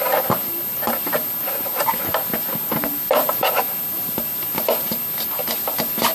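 Irregular light taps and clicks of fingers handling and pressing on a subwoofer's cone, with the loudest tap about three seconds in.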